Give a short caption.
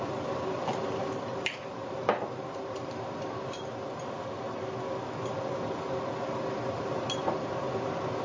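Chopsticks and hands working a glass jar of pickled lotus root: scattered light clinks and taps of chopsticks on glass and a ceramic plate.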